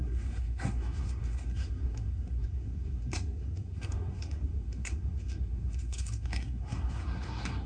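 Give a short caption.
1993 SkyBox trading cards being handled and flipped through: scattered light clicks and rustles of card stock at irregular intervals, over a steady low hum.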